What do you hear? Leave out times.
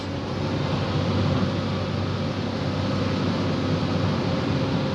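Hydraulic excavator's diesel engine running steadily, heard from inside the operator's cab while the machine works its boom and bucket.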